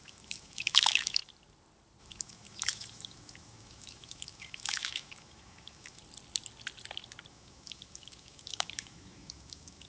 Hénouville, France - High tide
The high tide on the Seine river is called Mascaret. It arrives on the river like a big wave. On the mascaret, every beach reacts differently. Here the beach blows with strange soft sounds.